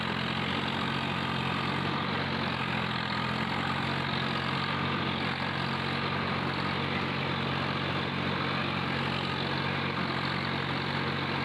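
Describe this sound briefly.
Swaraj 744 tractor's three-cylinder diesel engine running steadily as the tractor works through a flooded paddy field, with an even, unchanging engine note.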